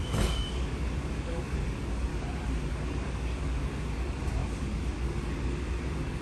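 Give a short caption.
Inside a streetcar.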